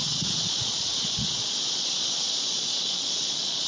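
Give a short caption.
Steady, high-pitched drone of an insect chorus, with soft, irregular puffs of wind buffeting the microphone underneath.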